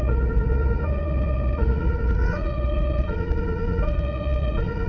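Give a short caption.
German two-tone emergency siren (Martinshorn) on a medical transport vehicle during a blue-light run, heard from inside the cabin.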